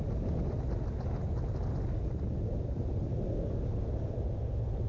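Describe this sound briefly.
Motorcycle running steadily at road speed through curves, its engine mixed with wind rushing over the microphone.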